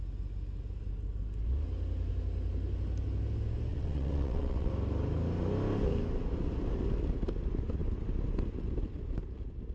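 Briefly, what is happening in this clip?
Audi RS6's 4.0-litre twin-turbo V8 driving hard.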